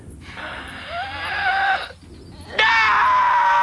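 A high-pitched scream. A rising cry about half a second in is followed, near the three-second mark, by a louder long held scream.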